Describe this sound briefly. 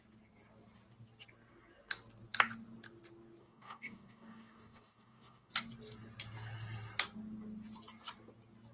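A handful of scattered sharp clicks and taps as small painted puzzle pieces are handled and pulled apart.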